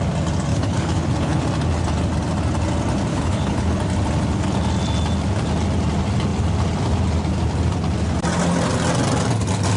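Drag cars' V8 engines idling, a loud steady rumble. About eight and a half seconds in it switches abruptly to a different car's engine idling close by.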